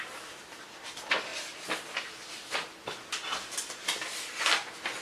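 Sheets of paper being handled by the light pad, with irregular soft rustles and scrapes.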